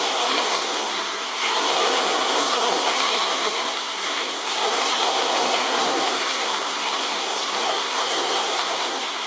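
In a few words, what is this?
water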